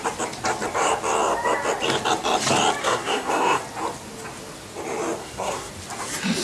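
Meerkats chirping and chattering close to the microphone: a dense run of short calls that thins out after about four seconds.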